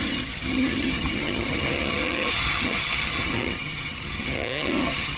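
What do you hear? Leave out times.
Motocross dirt bike engine heard from the rider's helmet, revving up and dropping back again and again as he works through corners and straights.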